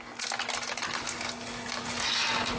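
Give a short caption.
Small clear plastic parts bag being opened and handled: a few light clicks.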